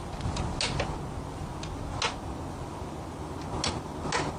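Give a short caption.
Hands refitting the air intake duct and vacuum hose in a car's engine bay.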